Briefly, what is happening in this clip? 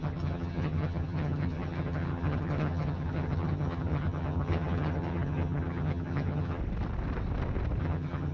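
Steady rush of wind buffeting the microphone of a camera on a track bike's handlebars at racing speed, mixed with the rolling of the bike's tyres on the wooden velodrome track.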